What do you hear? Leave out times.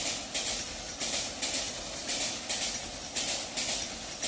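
Diesel-hauled passenger train approaching and crossing a steel girder bridge.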